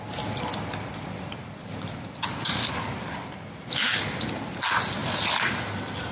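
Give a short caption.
Protective wrapping being pulled off a new handbag's gold chain strap: scattered crinkles, rips and rustles in two busier spells, with the metal chain clinking now and then.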